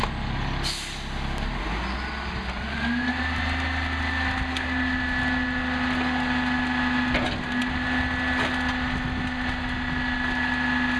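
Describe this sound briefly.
Diesel engine of a Peterbilt 320 rear-loader garbage truck running at a raised idle.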